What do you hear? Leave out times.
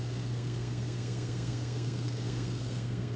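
Shoe-repair finishing machine running with a steady motor hum while a freshly glued rubber heel is held against its trimming cutter and sanding wheels; the rasp of the cutting and sanding comes and goes as the shoe is pressed on and eased off.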